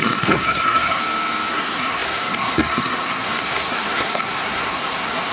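Steady background hum with a thin steady whine, under a few short scrapes and clicks from a pocket knife cutting into the lap sealant and rubber membrane at the edge of an RV roof, about half a second, three-quarters of a second and two and a half seconds in.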